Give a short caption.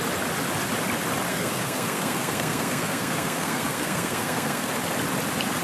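Shallow rocky forest stream rushing steadily over stones.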